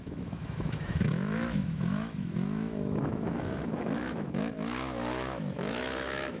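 Polaris RZR XP 1000's twin-cylinder engine running through an HMF dual full exhaust with quiet cores installed, revving up and falling back over and over, about six or seven swells, as the side-by-side is driven hard.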